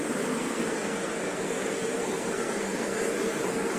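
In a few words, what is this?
dump truck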